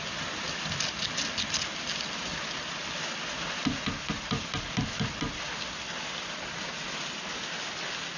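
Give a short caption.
A steel pick scraping and picking at the thick rust crust on the iron of a dug-up Civil War Burnside carbine, in short bursts of quick clicks and scrapes several times over a steady hiss.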